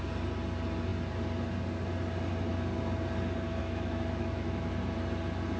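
A steady, loud, low mechanical hum with a constant higher whine, like an engine or motor running at a steady idle.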